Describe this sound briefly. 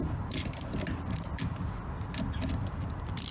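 Socket ratchet clicking in short, irregular bursts, with metal clinks, as the nuts on a 12 V winch solenoid's terminal posts are snugged up.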